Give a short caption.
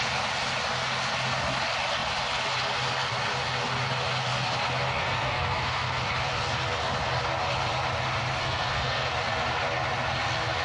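Twin turboprop engines and propellers of an ATR 42 airliner running as it rolls along the runway.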